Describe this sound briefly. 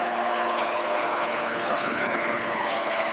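Radio-controlled aerobatic model plane flying past, its engine and propeller running steadily.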